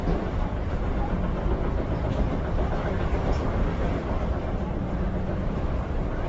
Klaipėda, Lithuania, on a pier - Klaipėda, Lithuania, on a pier's stones
5 May 2016, ~18:00